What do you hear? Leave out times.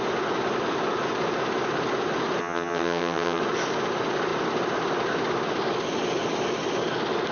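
A locomotive's engine running steadily at idle close by, an unchanging low drone with no rise or fall, and a few faint clicks over it.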